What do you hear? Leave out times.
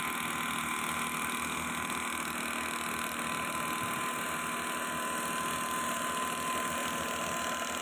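Two-stroke engine of a backpack motorised mist-blower running steadily, blowing granular fertilizer out over the rice.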